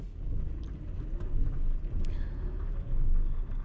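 Low rumble of a car's engine and road noise heard from inside the cabin as the car turns around, the loudness rising and falling unevenly.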